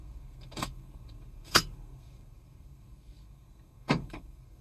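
Car key clicking in the ignition lock of a Volkswagen Polo as it is turned off and pulled out. There are a few sharp clicks: a light one, then the loudest nearly two seconds in, then a quick pair about four seconds in.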